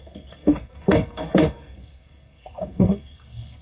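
A few short, sudden noises about half a second to a second apart, the loudest two just after a second in, then one more about three seconds in.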